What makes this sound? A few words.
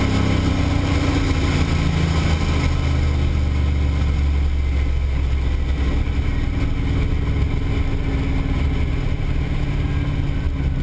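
car engine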